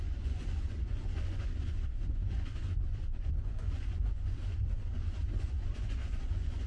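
Passenger train running along the track, heard from inside a sleeper compartment: a loud, steady low rumble with constant rattling.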